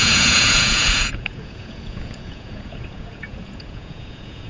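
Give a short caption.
Scuba diver breathing through a regulator, heard underwater: a hissing inhalation alternates with a burst of bubbling exhalation several times, with a low water hush between breaths.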